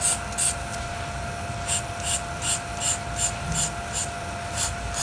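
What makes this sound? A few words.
pencil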